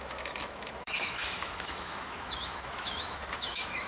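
A songbird singing outdoors: a phrase of about four alike whistled notes, each swooping down in pitch, with other short chirps around them. There are a few faint clicks in the first second.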